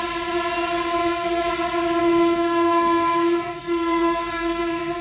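A long horn-like tone held at one steady pitch, fading out near the end.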